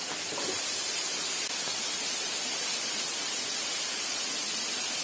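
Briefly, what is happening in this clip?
Waterfall rushing.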